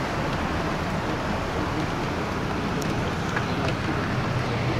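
Heavy rain falling in a steady hiss, with a few faint ticks near the middle.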